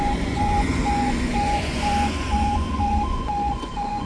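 Level crossing warning alarm sounding as the warning sequence begins with the amber lights, a tone pulsing about twice a second that, about two seconds in, starts alternating with a slightly higher tone. Under it, a car drives over the crossing.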